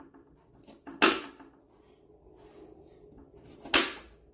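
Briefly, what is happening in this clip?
Kitchen knife chopping cauliflower florets on a cutting board.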